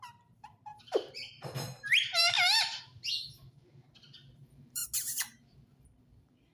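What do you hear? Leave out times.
Indian ringneck parakeet making squeaky chirps and chatter close to the microphone.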